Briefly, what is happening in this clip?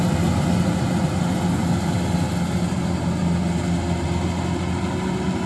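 Farm machine's engine, most likely a rice combine harvester's, running steadily at constant speed with an even hum.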